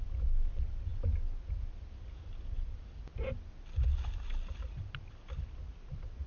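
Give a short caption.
Wind buffeting the microphone over water lapping at a kayak hull.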